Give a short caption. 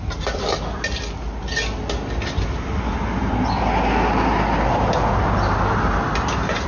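Metal utensils clinking against bowls and pans during food preparation.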